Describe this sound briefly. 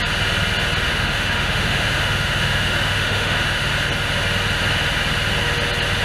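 Tractor engine and an airblast orchard sprayer's fan running, spraying oil on apple trees.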